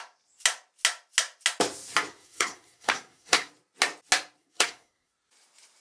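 Mallet blows knocking a wooden rocking-chair frame apart at its loose joints: about fourteen sharp wooden knocks in quick, uneven succession, stopping about five seconds in.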